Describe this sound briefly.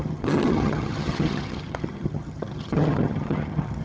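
Fireworks going off at many points near and far.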